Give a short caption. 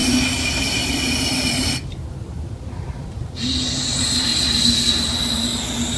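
Aerosol can of non-chlorinated brake parts cleaner spraying through its thin extension straw into a plastic power steering fluid reservoir, flushing it out.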